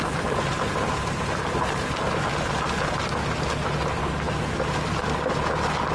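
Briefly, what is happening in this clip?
Fiat Panda Cross engine running steadily at low speed.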